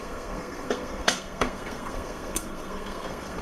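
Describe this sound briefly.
A few sharp clicks and knocks of drink cans and plates being handled and set down on a table, over a steady background hiss.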